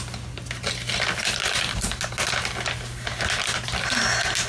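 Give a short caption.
Crinkling and rustling of packaging being handled.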